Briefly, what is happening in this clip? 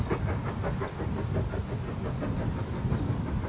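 GWR Small Prairie 2-6-2 tank steam locomotive No. 4555 working a train, heard across open fields as a continuous rapid run of exhaust beats and wheel clatter.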